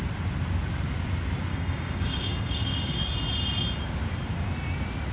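Steady low rumble of city street traffic, with a high tone for about a second and a half around the middle.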